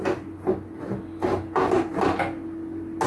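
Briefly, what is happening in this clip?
Irregular clicks, taps and clatter of small screws and plastic parts being handled on a wooden workbench while an embroidery machine is taken apart with a screwdriver, with one sharper knock late on. A steady hum runs underneath.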